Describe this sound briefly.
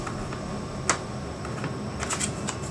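Paper game cards being handled and laid down on a tabletop: a scattering of light, sharp taps and clicks.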